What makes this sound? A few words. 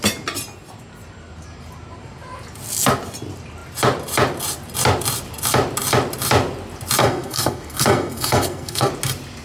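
knife chopping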